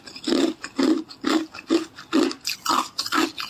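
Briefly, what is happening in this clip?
A person biting off and chewing mouthfuls of hard clear ice.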